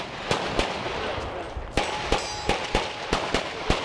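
Pistol shots fired in quick strings: three shots in the first second, a pause, then a faster run of about nine shots from about two seconds in.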